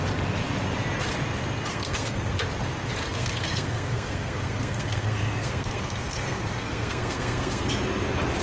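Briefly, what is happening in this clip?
Steady road-traffic rumble, with a few sharp clicks through it.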